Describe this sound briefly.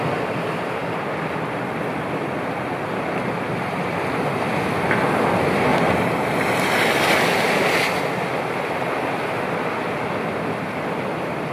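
Sea waves washing in, a steady surf hiss with wind on the microphone.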